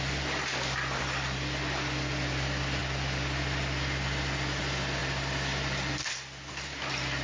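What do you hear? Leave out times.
Hydraulic excavator's diesel engine running steadily while its demolition shears break up the timber frame of a wooden building, with repeated cracks of wood and clatter of falling boards and debris.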